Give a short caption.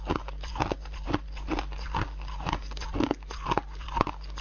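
Biting into and chewing a block of compacted shaved ice: dense, repeated crisp crunches over a steady low hum.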